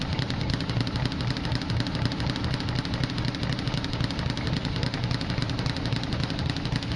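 Speed bag being punched nonstop, a fast, even rattle of rapid knocks with no break.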